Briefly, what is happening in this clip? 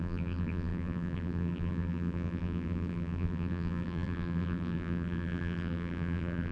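Outdoor ambience: scattered short bird chirps over a steady low background rumble.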